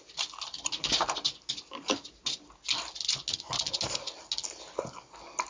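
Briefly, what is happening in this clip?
Eating sounds close to the microphone: chewing and biting into fried snacks and tteokbokki, with scattered small clicks and taps of a fork against the plate.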